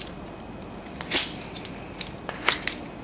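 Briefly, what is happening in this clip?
Packaging being handled and opened: scattered light clicks and rustles.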